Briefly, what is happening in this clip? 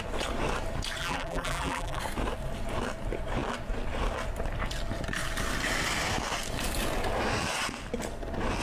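Freezer frost crunching and crackling close to a clip-on microphone as it is squeezed in the hands and bitten, a dense run of rapid crackles with louder crunches now and then.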